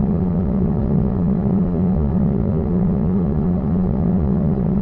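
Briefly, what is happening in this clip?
Steady cabin drone of a CRJ-200 regional jet holding still on the ground with its rear-mounted turbofan engines idling: an even low rumble under a strong constant hum.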